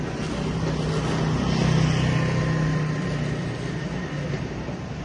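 A motor vehicle engine running close by on the street, a low hum that swells to its loudest about two seconds in and then slowly fades, over general street noise.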